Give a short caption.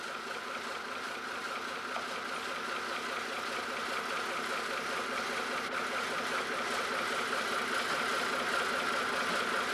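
Tractor engines running steadily.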